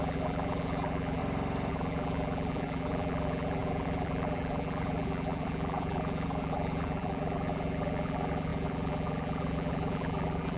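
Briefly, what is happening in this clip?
Boat engine running steadily at a constant speed.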